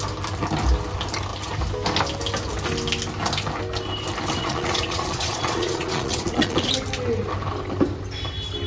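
Water running from a wall tap and splashing, with one heavy thump near the end.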